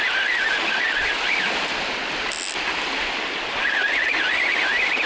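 Steady wash of small waves on the shore, with wind. A high warbling sound wavers over it in two stretches, and there is one short hiss about two and a half seconds in.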